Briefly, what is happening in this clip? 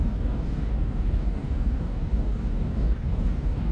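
Steady low rumble of engine and tyre noise from a vehicle driving at highway speed, heard from inside the cab.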